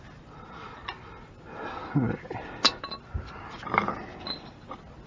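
A few faint metal clicks and clinks, the sharpest about two and a half seconds in, as a bolt and nut are worked by hand at the lower mount of a truck shock absorber while trying to get the bolt started.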